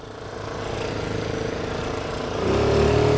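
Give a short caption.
Motor scooter's small engine running while riding slowly in traffic.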